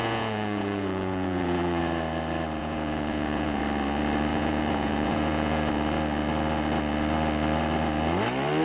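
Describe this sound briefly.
O.S. 46 LA two-stroke glow model aircraft engine running at high speed.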